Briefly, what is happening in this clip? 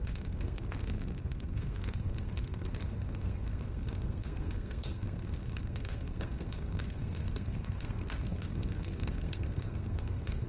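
Wood fire burning with steady, irregular crackling and sharp pops over a low, even rumble.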